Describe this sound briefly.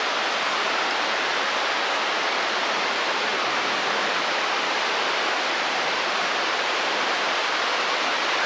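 Steady rushing of water, an even hiss.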